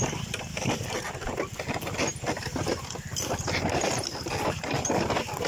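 Irregular crunching footsteps on dry stubble and dirt, several a second.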